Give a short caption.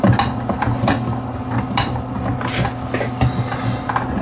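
A long screwdriver working on the screws of a CRT monitor's front control board: scattered small metallic clicks, scrapes and taps.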